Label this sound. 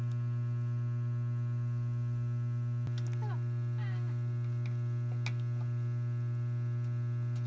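electrical hum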